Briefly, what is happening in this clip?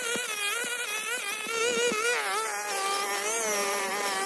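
Hyper Tough 25 cc two-stroke string trimmer running at high revs while cutting grass, its pitch wavering up and down with the throttle and dipping briefly a few times.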